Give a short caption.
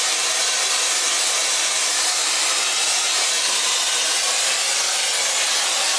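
Spray gun of a mortar spraying machine hissing steadily as compressed air atomises a fine jet of mortar.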